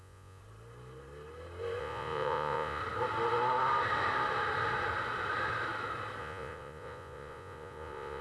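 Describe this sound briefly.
Honda CB1000R's inline-four engine accelerating.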